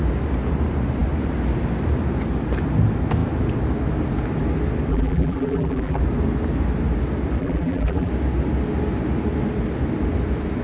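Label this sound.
ambient noise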